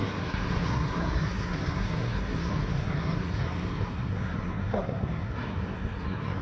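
Steady low rumble of background noise, with a single sharp knock about four and a half seconds in.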